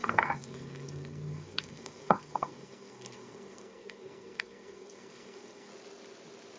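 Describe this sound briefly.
Diced onions sizzling in hot olive oil in a stainless steel saucepan, with scattered pops and crackles.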